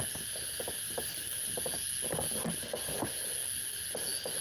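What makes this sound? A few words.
footsteps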